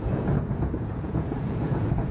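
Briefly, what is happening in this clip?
Aerial fireworks display: shell bursts follow one another so closely that their bangs merge into a continuous rumble, with sharper cracks standing out here and there.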